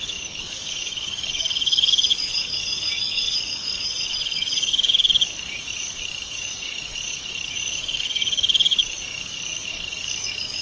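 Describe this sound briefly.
Night chorus of calling wildlife.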